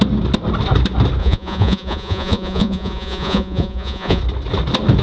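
Deck noise aboard a small boat at sea: a steady low rumble with many irregular sharp clicks and knocks, several a second.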